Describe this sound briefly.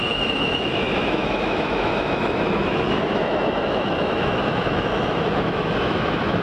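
R160A subway train pulling out of the station.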